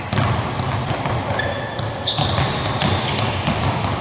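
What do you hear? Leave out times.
Basketballs being dribbled on an indoor court, two balls per player, in a dense, uneven patter of bounces with no pause. Short high squeaks cut in now and then.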